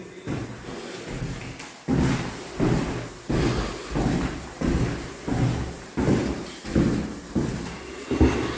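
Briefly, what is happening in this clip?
Footsteps on bare wooden floorboards in an empty room.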